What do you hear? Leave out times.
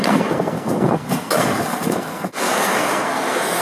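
Skateboard wheels rolling on concrete, broken by many sharp clacks of boards popping, landing and striking a ledge.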